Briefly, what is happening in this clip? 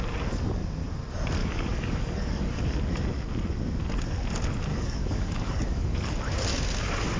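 Heavy wind buffeting on the microphone of a camera riding a downhill mountain bike at speed, over the rumble of its tyres on dirt and gravel.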